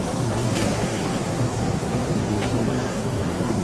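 Steady background noise, a low even rumble with hiss above it, with two faint ticks about a second in and near three seconds.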